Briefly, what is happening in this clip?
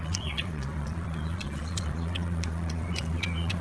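Small birds chirping now and then over a steady low hum.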